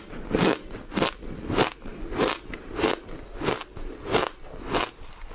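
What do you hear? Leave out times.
Close-up crunching of mouthfuls of powdery ice being bitten and chewed.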